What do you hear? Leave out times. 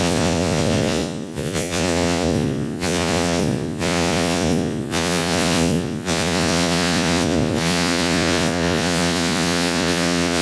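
Freshly restored Bajaj three-wheeler four-stroke single-cylinder engine starting on the bench.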